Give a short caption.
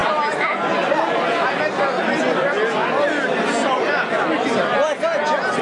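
Crowd chatter: many people talking at once in a packed room, a steady din of overlapping voices.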